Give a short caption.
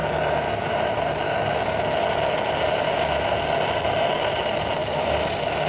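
Stick (SMAW) welding arc from a 3/32-inch E6010 electrode run at about 60 amps on 2-inch Schedule 80 carbon steel pipe, crackling steadily through a root pass.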